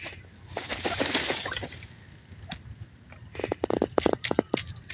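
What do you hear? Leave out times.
Grey francolin foraging close by in young wheat.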